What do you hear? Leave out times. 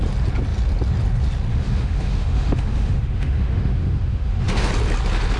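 Steady wind rumble on the microphone and tyre rolling noise from a recumbent trike riding along a paved path.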